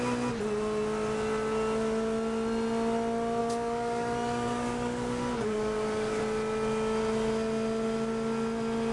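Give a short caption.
Onboard sound of a Renault Clio Cup race car's four-cylinder engine at full throttle.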